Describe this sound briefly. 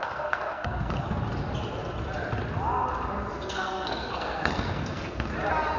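Live basketball game sound in a sports hall: the ball bouncing on the court amid players' shouts and calls.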